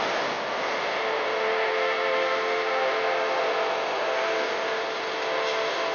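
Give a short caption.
A steady rushing noise, like wind.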